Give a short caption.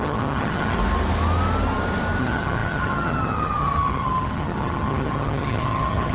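Emergency vehicle siren over a low traffic rumble.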